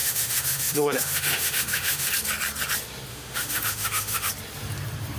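Steel-wool scourer scrubbing the skin of a large raw tuna head in quick rasping strokes, several a second, with a short pause about three seconds in; the scrubbing clears off the fish slime and its smell.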